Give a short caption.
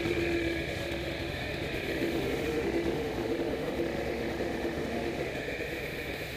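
Ski-Doo snowmobile engine idling steadily while the sled stands still.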